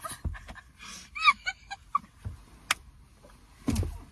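Several young women laughing breathlessly, wheezing and gasping, with short squeaky high-pitched laughs. A few low thumps, the strongest about four seconds in.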